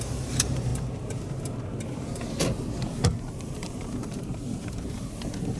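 Car driving slowly, heard from inside the cabin: a steady low engine hum with road noise, and scattered light clicks and knocks.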